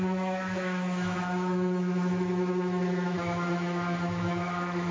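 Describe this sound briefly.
Corded random orbital sander running at a steady pitch as it sands plywood.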